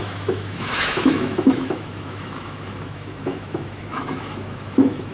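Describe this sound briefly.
Plastic spatula stirring and scraping a wet shredded-fish and coconut-milk filling in an aluminium wok, with soft knocks of the spatula on the pan.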